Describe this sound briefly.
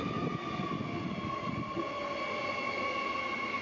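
Queensland Rail electric multiple-unit train running along the track: wheels rumbling on the rails under a motor whine that slowly falls in pitch.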